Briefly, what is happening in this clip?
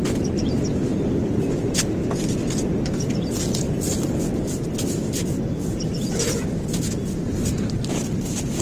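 Short, irregular scraping strokes on a concrete floor as a hand scraper blade works caked soil loose, over a steady low background noise.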